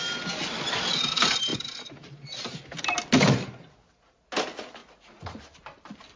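A folding wooden attic ladder being pushed up into the ceiling, creaking and squeaking on its hinges and springs, then the attic hatch shutting with a loud thud about three seconds in. Scattered knocks and creaks of someone moving about on the attic boards follow.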